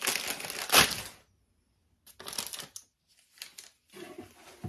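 Crinkling and rustling of a small package's wrapping being torn and pulled open by hand, with a sharp snap about half a second in. A short quiet pause follows, then more brief rustles as the packet is handled.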